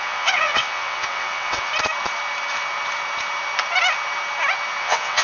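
Scattered sharp clicks and clinks of loose bolts and small steel parts being handled on a transmission's transfer-case housing and set down on a metal bench, with a few short squeaky chirps, over a steady hiss with a thin steady whine.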